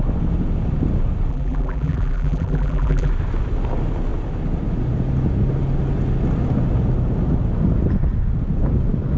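Toyota FJ Cruiser driving on a gravel road, with wind buffeting the microphone over a steady rumble of tyres and engine; a low engine hum comes up about halfway through.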